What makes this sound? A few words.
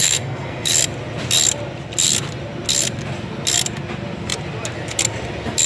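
ratchet wrench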